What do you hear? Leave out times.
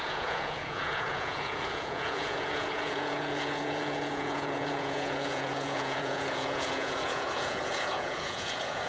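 Air Tractor AT-802's Pratt & Whitney PT6A turboprop engine and propeller running. The sound grows louder as the plane comes close.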